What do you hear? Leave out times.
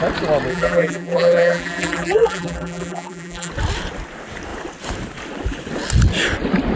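River water washing around a wading angler, with wind on the microphone and scattered light clicks.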